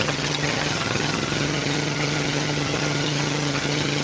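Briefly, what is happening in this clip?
Motorcycle engine of a remork-moto (motorcycle-drawn passenger carriage) running steadily at cruising speed, heard from on board with road and rattle noise.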